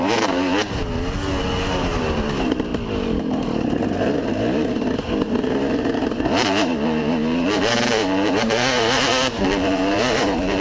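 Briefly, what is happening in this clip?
2003 KTM SX 250 two-stroke motocross engine revving up and down as the bike is ridden on a dirt track, heard from a helmet-mounted camera.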